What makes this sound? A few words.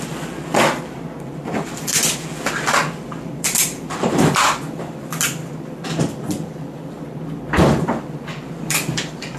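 water tap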